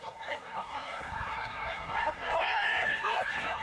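Several voices at a soccer game shouting and calling over one another, growing loudest about two and a half to three and a half seconds in.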